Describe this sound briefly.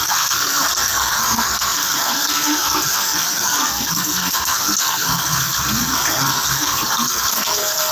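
Steady rain falling, with many sharp clicks of drops striking close by.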